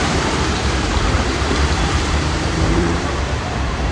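Heavy rain pouring down in a steady hiss, with vehicles driving through the flooded road.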